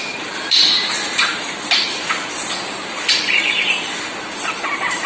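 Budgerigar chattering: short warbled phrases mixed with a handful of sharp clicks.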